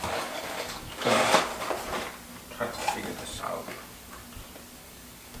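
Cardboard LEGO set box being handled and picked at by hand: irregular scraping, rustling and tapping, loudest about a second in, with a few sharp clicks after.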